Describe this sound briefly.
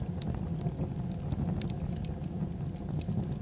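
Open fire in a clay stove crackling and popping at irregular intervals over a steady low rumble, as a skewered whole chicken roasts in the flames and basting drips sizzle on the fire.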